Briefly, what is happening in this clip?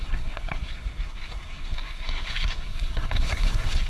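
A Scott full-suspension mountain bike ridden fast over a dirt singletrack, heard from a handlebar-mounted GoPro. There is a constant low rumble of tyre and trail vibration and wind on the camera, with frequent sharp knocks and rattles from the bike's frame, chain and suspension as it hits roots and bumps.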